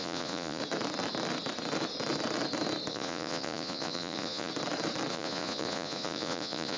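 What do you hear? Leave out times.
Fireworks display: a dense, continuous barrage of crackling and banging from many shells bursting at once.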